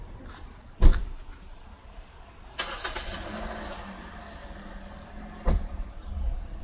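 A motor vehicle engine starting up, with a short hiss about two and a half seconds in, then running with a steady low hum. Two sharp thumps stand out: the loudest about a second in, another about five and a half seconds in.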